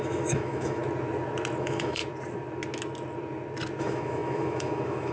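Light taps and a scatter of sharp little clicks as craft supplies, markers and a tile, are handled and set down on a table, one click louder than the rest about two seconds in, over a steady room hum.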